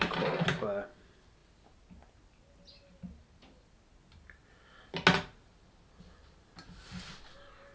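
Small fly-tying scissors trimming at the hook in the vise: a few faint clicks, then one sharp click about five seconds in.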